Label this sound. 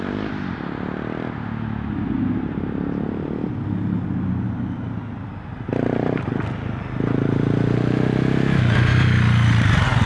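dirt bike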